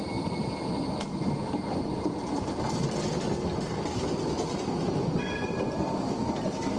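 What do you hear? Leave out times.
Articulated low-floor tram running past at close range on street-track rails.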